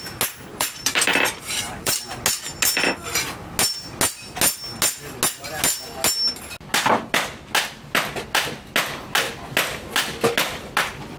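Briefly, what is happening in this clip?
Hand hammer striking a steel knife blank on a steel stake.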